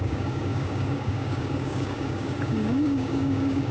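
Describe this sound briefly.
Steady low mechanical hum of a kitchen appliance under a silicone spatula stirring sauce in a frying pan, with a few light taps of the spatula on the pan.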